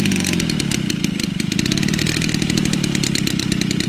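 Engine of a half-scale radio-controlled Fokker D.VI model running steadily at low power while the plane taxis on grass, a fast even rattle of firing strokes.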